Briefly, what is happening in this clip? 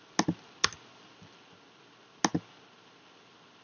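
Computer mouse button clicking.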